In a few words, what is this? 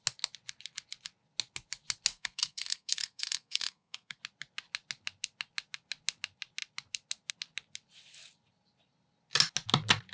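building bricks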